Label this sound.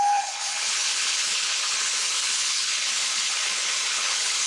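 steam locomotive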